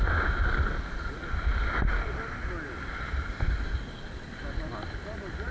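Wind rumbling on the microphone and skis hissing and scraping over packed snow during a downhill run, with one sharp knock about one and a half seconds in.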